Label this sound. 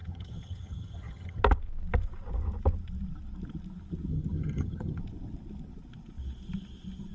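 water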